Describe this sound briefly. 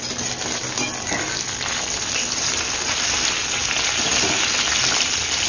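Halved eggplants shallow-frying in oil in an aluminium kadai.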